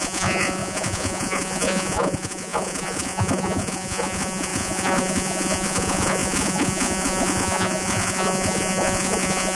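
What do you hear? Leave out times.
Steady hiss of steam from the C62 steam locomotive in steam, with scattered metallic clanks and knocks.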